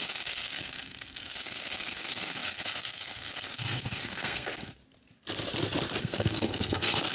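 Clear plastic packaging crinkling as it is handled, with a half-second break about four and a half seconds in.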